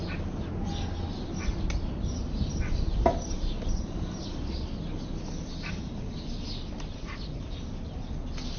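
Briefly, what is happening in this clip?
Small birds chirping in short, scattered calls, over the rustle of leafy bean plants being handled as pods are picked off.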